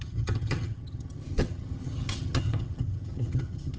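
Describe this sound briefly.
Small screwdriver taking out the screws that hold down the battery and speakers in an HP Chromebook 11 G6 laptop: many irregular clicks and taps of metal on screws and plastic chassis, over a steady low hum.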